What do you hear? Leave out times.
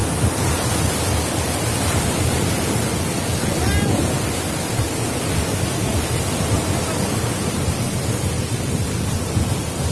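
Sea surf breaking and washing up the beach in a steady, continuous wash, with wind rumbling on the microphone.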